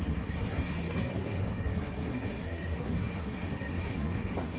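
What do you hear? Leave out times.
Freight train of steel hopper cars rolling past at close range.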